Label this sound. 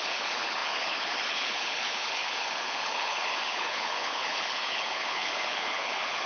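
helicopter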